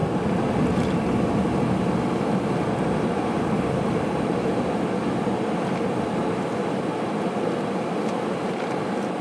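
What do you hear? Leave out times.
Steady cabin noise of a car driving along a road: an even rumble of engine and tyres on asphalt.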